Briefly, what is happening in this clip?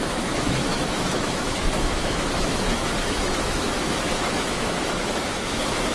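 Thunderstorm.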